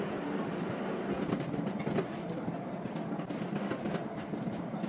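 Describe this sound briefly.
Factory machinery running steadily, a continuous mechanical rumble and clatter with scattered clicks and knocks.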